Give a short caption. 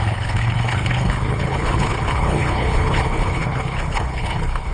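Victory motorcycle V-twin engine under way.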